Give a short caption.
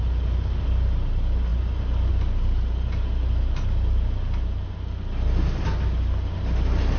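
Steady low rumble aboard a sailing catamaran at anchor.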